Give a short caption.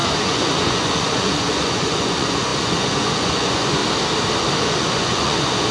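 Steady road and engine noise inside a moving car's cabin.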